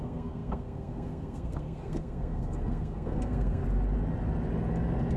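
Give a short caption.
Porsche 356C 1600 SC's air-cooled flat-four engine running as the car is driven, with road and wind noise.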